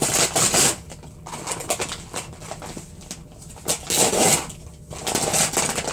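Rustling and scraping of a handmade cardboard gift wrapping, cut from a box, as it is handled and picked at, in several short bursts.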